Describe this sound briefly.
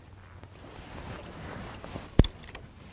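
A match rod and spinning reel being handled through a cast: soft rustling over steady wind noise.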